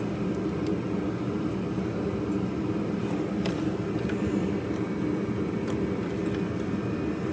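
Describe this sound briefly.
Steady droning rumble of a shop space heater running, with about half a dozen sharp clicks scattered through it as the A/C line fittings on the expansion valve are worked free by hand.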